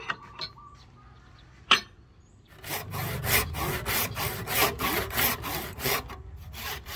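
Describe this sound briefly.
Hand saw crosscutting a block of padauk wood.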